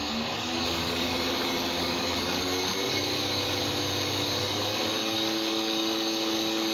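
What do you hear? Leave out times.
A diesel injection pump test bench running a truck's fuel injection pump while the pump's delivery is being set.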